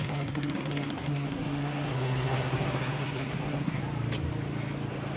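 An engine running steadily, a low even drone. A brief run of rapid fine ticking comes in the first second and a single sharp click about four seconds in.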